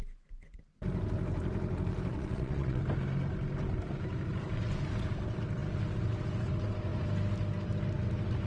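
15 hp outboard motor on a small aluminium boat running steadily underway, with wind on the microphone. It cuts in suddenly about half a second in, after a couple of short knocks.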